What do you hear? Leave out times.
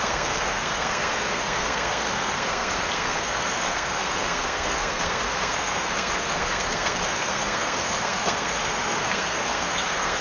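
Heavy rain falling steadily, an even hiss with no let-up.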